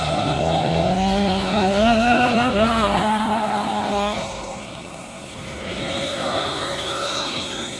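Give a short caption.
Small two-stroke engine of a fuel-powered radio-controlled boat running at speed, a whine that rises and falls in pitch with the throttle.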